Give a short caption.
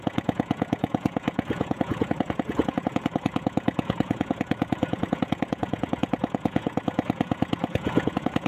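Small boat engine running steadily at low speed, with a rapid, even putter.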